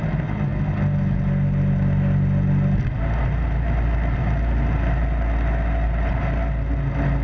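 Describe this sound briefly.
Jet boat running fast on a river: a steady engine drone with a whine that drifts up and down in pitch, over the rush of water and spray.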